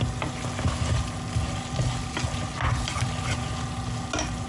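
Wooden spatula stirring and scraping masala-coated chicken pieces around a pressure-cooker pan, with irregular knocks against the pan. The sharpest knock comes about three seconds in and another near the end, over a low frying sizzle on a simmering flame.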